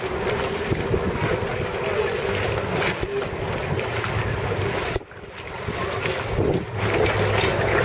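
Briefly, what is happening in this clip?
Wind buffeting an outdoor microphone over choppy water lapping around small sailing boats.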